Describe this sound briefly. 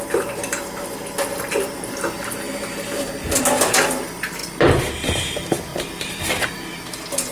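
Water splashing into a stainless steel sink as a plastic thermal coffee carafe is tipped and emptied, with clicks of its screw lid and several sharp knocks of the plastic carafe against the sink.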